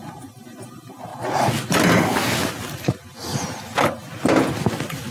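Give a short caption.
Sheet-metal back panels of an electric range being shifted and pressed into place.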